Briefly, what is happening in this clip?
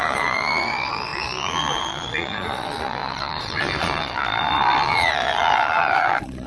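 Formula E electric race cars passing at speed: a high-pitched electric drivetrain whine that slides down and up in pitch as each car goes by, with several cars overlapping.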